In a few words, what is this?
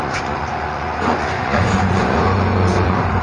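machinery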